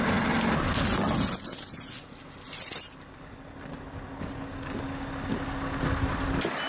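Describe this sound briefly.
Scania R650 timber truck's V8 diesel engine running.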